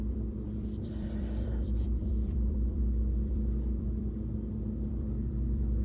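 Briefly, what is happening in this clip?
Steady low background hum that swells and fades slowly.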